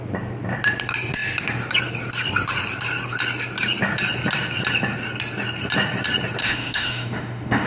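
Metal spoon stirring thick sauce in a ceramic bowl, clinking against the bowl's sides about three times a second for several seconds, with a couple more clinks near the end.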